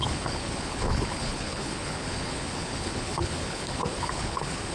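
Mourning dove pecking and shuffling among black sunflower seeds in a feeder tray right at the microphone: scattered clicks and taps, with a few low thumps near the start and sharper clicks about three seconds in.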